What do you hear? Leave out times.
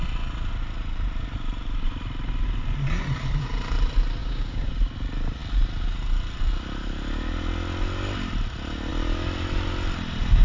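Dirt bike engine heard from the rider's helmet camera on an off-road trail.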